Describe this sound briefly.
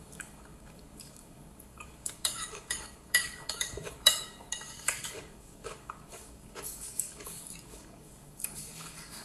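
Metal fork scraping and clinking against a plate as the last of the food is gathered onto it.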